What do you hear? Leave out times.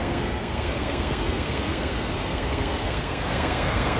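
Victoria Falls.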